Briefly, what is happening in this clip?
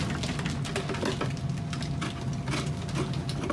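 Scattered clicks, knocks and light scrapes as a wooden form is worked loose from a freshly cast concrete box by hand, over a low steady hum.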